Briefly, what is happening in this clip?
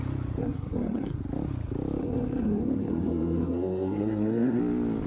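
Yamaha YZ250F four-stroke single-cylinder motocross bike being ridden hard, the engine revving up and dropping back again and again as the throttle opens and closes and the gears change.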